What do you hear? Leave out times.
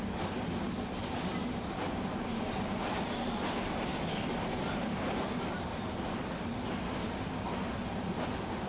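Steady running noise of a Nagoya Municipal Subway Higashiyama Line train heard from inside the car: a continuous low rumble of wheels on rails and running gear while the train travels between stations.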